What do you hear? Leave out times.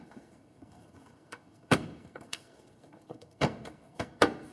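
Plastic upper grille trim panel on a 2006–2011 Honda Civic being pressed down into its clips by hand: a run of irregular sharp snaps and knocks, about a dozen, several of them loud.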